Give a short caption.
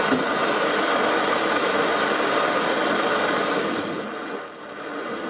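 Vintage Primus 96 paraffin pressure stove, dating from about 1936, burning with a steady roar.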